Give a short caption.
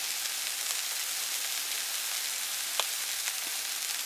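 Smashed beef burger patties and fajita peppers and onions sizzling on a hot Blackstone flat-top griddle, a steady frying hiss.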